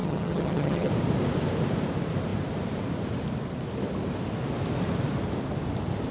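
Steady rush of sea surf breaking, with some wind.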